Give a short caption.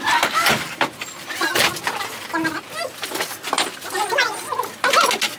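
A motor-driven machine running steadily with a fast, even ticking.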